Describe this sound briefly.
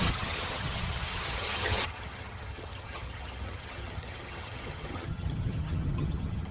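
Wind buffeting the microphone over choppy lake water, with a deep rumble and steady hiss.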